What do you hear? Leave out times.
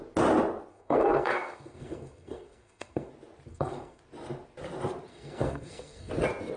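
Sharp metal knocks and taps as a rusty 1930s Lake & Elliot two-stage screw jack is worked apart on a wooden bench, some coming in quick runs of several strikes.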